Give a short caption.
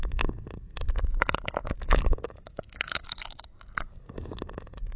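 Sucking and slurping through a drinking straw right at the microphones: irregular bursts of wet clicks and crackles over a low rumble.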